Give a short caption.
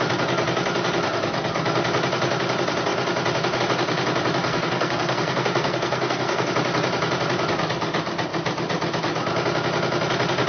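CNY portable computerized embroidery machine stitching.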